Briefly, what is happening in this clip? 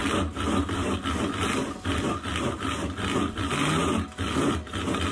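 Electric mini food chopper running in short pulses with brief breaks, its blade churning frozen fruit and milk into a thick cream.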